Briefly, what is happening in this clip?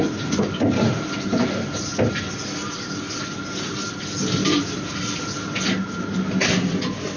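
Paper bag crinkling and rustling as a cat moves at and around it, in scattered soft taps and short rustles.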